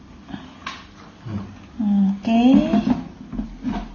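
Short wordless vocal sounds from a person, pitch gliding, about two to three seconds in, with a couple of light knocks about a second in and near the end.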